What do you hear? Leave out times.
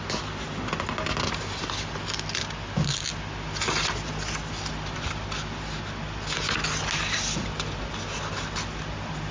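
Pages of a Karst stone-paper A5 softcover notebook rustling and crackling faintly in scattered short strokes as hands turn and handle them.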